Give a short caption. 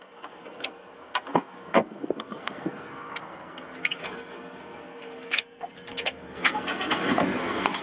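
Handling noise from a handheld camera being carried.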